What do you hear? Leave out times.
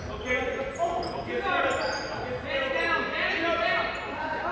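Basketball game in a large gym: crowd and player voices echoing, sneakers squeaking on the hardwood floor, and the ball bouncing as it is dribbled.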